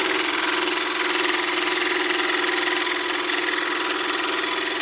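Band saw running with a steady motor hum as its blade cuts through a wooden board.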